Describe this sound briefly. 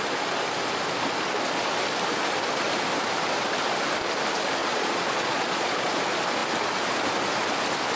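Heavy rain shower falling on forest foliage, a steady, even hiss.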